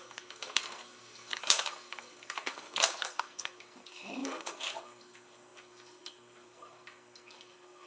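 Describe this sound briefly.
Kitchen handling noise: a run of clicks, taps and rustles as a plastic sugar bag and food cans are handled on a counter.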